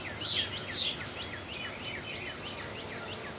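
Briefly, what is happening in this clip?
Woodland ambience: a steady high-pitched insect drone.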